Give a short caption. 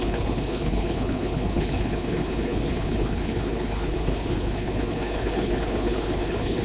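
Bulk feed truck unloading: its engine runs steadily to drive the unloading system, with feed pellets pouring from the delivery pipe into a bin.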